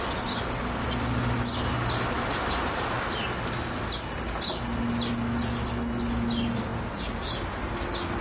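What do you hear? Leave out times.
Wind chimes ringing, many overlapping high tones struck at irregular moments, over a steady soft hiss.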